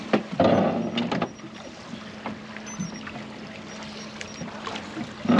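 A steady low hum from the boat, with two brief louder rushes of noise, one about half a second in and one near the end.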